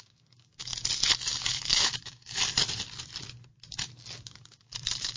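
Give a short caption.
Baseball card pack wrappers being torn open and crinkled, in irregular bursts of rustling with short silent pauses.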